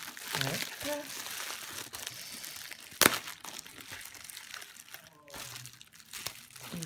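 Plastic bubble wrap crinkling and rustling as it is peeled off a wrapped gift by hand, with many small crackles and one sharp snap about halfway through.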